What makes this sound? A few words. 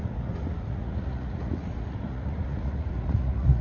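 ambient noise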